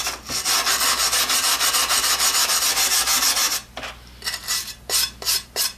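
Paper towel scrubbing the surface of a rusted, vinegar-soaked carbide-tipped circular saw blade: quick, even back-and-forth rubbing strokes, which about three and a half seconds in become slower, separate strokes with short pauses between them.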